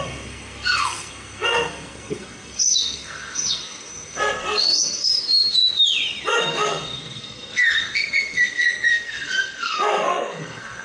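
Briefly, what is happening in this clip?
Indian spitz puppy vocalising.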